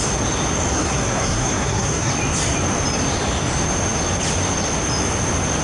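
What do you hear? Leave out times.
Steady, high-pitched insect trill.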